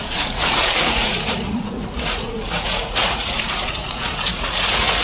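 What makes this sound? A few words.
tent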